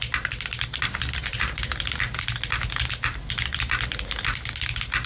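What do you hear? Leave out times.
Continuous typing on a 65% LifeZone LZ Prism mechanical keyboard, grommet-mounted aluminium plate, with lubed and filmed Cherry MX Black linear switches and GMK keycaps: keystrokes in quick succession, broken by a few brief pauses.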